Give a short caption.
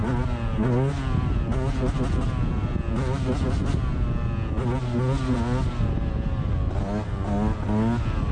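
Dirt bike engine revving up and falling back again and again while being ridden.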